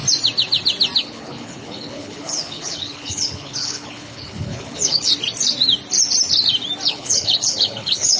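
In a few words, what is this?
canary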